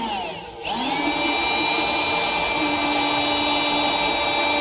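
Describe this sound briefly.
Milwaukee Fuel cordless drill boring a hole in the combine's sheet-steel panel.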